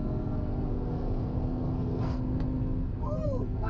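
Audi S3's turbocharged 2.0-litre four-cylinder engine and tyre noise inside the cabin at highway speed, holding a steady pitch. About three seconds in, a short rising-and-falling vocal sound comes over it.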